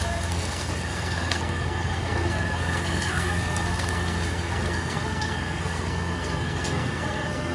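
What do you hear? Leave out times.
Steady low mechanical hum.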